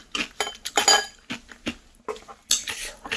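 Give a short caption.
Close-up crunching and chewing of a raw habanero pepper, mixed with light clicks of chopsticks and a spoon against bowls.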